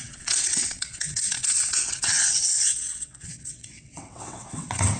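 Rustling and scraping of a cardboard sleeve and a coiled USB-C cable being handled and slid into a cardboard box, busiest in the first few seconds, then quieter, with a soft knock near the end.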